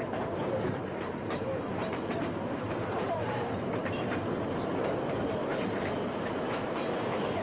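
Narrow-gauge steam train carriages running along the track, heard from aboard: a steady loud rumble of wheels on rail with scattered clicks.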